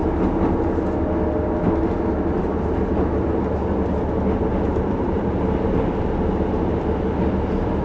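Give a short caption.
JR KiHa 75 series diesel railcar running at a steady pace, heard from inside the car: engine drone with wheel and rail noise, even throughout.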